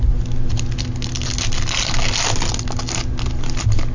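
Plastic wrapper of a baseball card pack being torn open and crinkled by hand, a burst of crackling that is loudest about two seconds in, with a few light clicks around it.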